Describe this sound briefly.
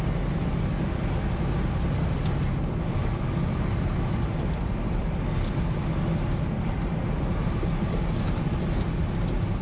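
Semi-truck cruising on the highway, heard from inside the cab: a steady low engine and road drone.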